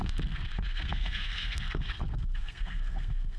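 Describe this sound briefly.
Water splashing and rushing along the hull of a Kevlar and carbon-fibre sea kayak under way, with irregular splashes.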